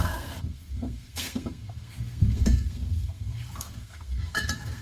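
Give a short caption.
Irregular clinks and knocks of metal objects being handled, like pots, pans and utensils.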